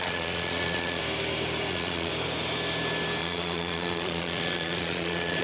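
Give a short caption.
Dyson 360 Vis Nav robot vacuum running across a hard floor, picking up scattered debris: a steady suction noise with a thin steady whine.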